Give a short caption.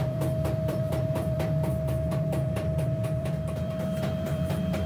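Workshop machinery running with a steady low hum and a held whine.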